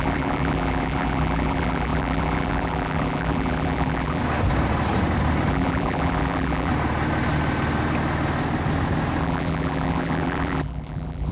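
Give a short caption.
Truck diesel engine running steadily to drive a hydraulic loader crane lifting wrapped silage bales.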